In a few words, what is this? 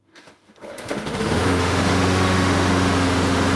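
lawn mower engine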